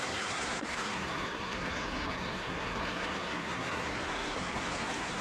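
Steady rain falling, a dense even patter, with one sharp tap a little over half a second in.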